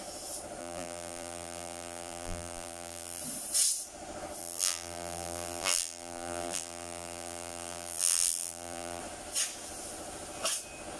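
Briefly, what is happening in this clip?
Gas cutting torch hissing steadily as it cuts through car body steel, with frequent short, sharper spurts of hiss at irregular intervals.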